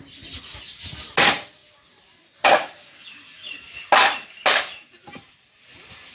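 Machete blade chopping green bamboo: four sharp, ringing chops, the first about a second in and the last two close together, with quieter handling knocks before them.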